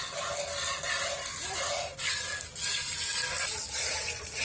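Milk squirting from hand-milked teats into a steel bucket part-full of milk: a steady, frothy, water-like hiss and splash of the streams.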